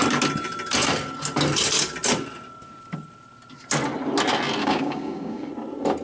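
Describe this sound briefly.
Gottlieb Airport electromechanical pinball machine in play.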